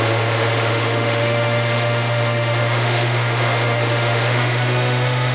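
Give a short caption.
Motorboat engine running steadily at cruising speed.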